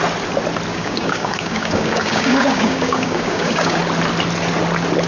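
Small splashes, drips and water lapping at the rock edge as a swimmer climbs out of the sea, over a steady low hum.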